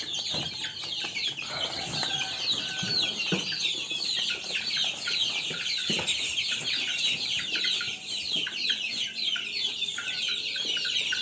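A flock of young native chickens peeping without pause, many short high-pitched falling chirps overlapping, with a few light knocks in between.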